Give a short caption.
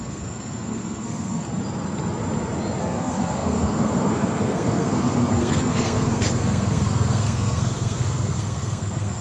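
Outdoor background noise: a low rumble that swells and fades several times, like passing traffic or wind, under a thin steady high whine, with a few faint clicks.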